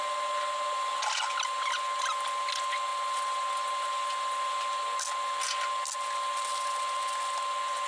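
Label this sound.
rivet squeezer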